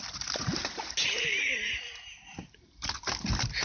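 Hooked bowfin thrashing and splashing at the water's surface beside a kayak. A long, loud bout of splashing starts about a second in, and a run of sharp, choppy splashes follows near the end.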